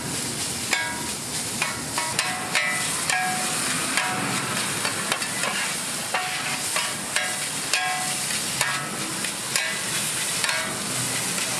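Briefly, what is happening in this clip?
Fried rice with bean sprouts sizzling on a hot flat griddle while two metal scrapers chop, scrape and toss it. The blades strike and scrape the plate over and over in quick, uneven clacks, some with a short metallic ring.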